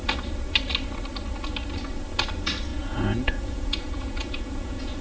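Typing on a computer keyboard: scattered, irregular keystrokes over a steady low hum.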